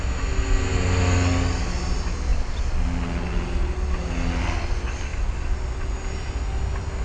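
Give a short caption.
HK-450 electric RC helicopter flying loops at a distance, its rotor and motor hum shifting in pitch as it manoeuvres, under wind buffeting the microphone.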